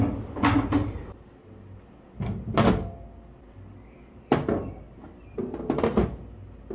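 Cast-iron gas-stove grates being set down on a stainless-steel hob, clanking and knocking in about five short bursts.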